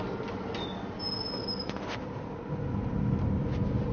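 A pantry door being opened: a few clicks and knocks, with thin high squeaks about a second in.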